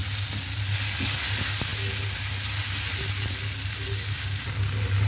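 Shallots, garlic and sliced red chilies sizzling steadily in hot oil in a nonstick frying pan as they are stir-fried with a wooden spatula, over a constant low hum.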